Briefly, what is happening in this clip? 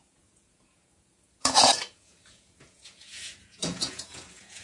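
A metal spatula scraping and clattering against a metal wok as noodles are pushed out onto a plate, in a few short bursts.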